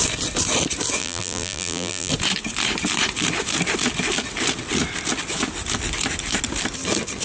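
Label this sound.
fish scaling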